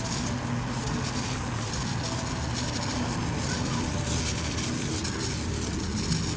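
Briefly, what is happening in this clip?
Steady low rumble of background noise.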